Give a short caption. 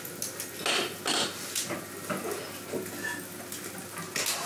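Metal clanks, clinks and scrapes as a metal pan is set down and shifted on the coals inside a cast-iron wood stove, with the stove door being handled.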